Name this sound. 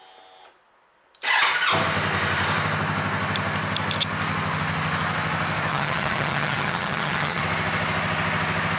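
motorcycle engine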